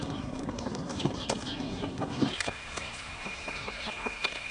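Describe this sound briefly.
Birds calling around the scene with chicken-like clucks and short chirps.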